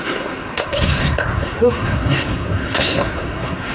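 Metal camping cookware clinking and knocking as it is handled, a few sharp clinks, one ringing briefly about one and a half seconds in.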